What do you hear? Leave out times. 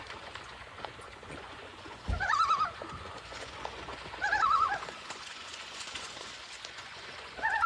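Common loons giving the tremolo (laughing) call.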